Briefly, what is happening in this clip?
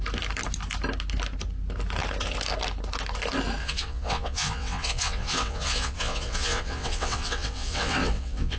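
Close-up handling sounds.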